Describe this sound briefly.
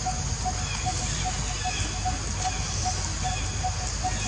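Outdoor ambience.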